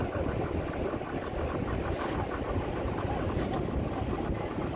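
Outboard motor of a small open fishing boat running steadily at low speed, with wind rumbling on the microphone.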